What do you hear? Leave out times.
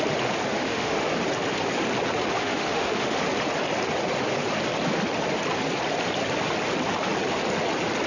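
Fast mountain stream rushing over stones, running high after a typhoon, a steady dense wash of water noise.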